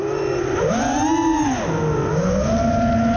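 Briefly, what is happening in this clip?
FPV quadcopter's brushless motors and propellers whining, the pitch sweeping up and down with the throttle.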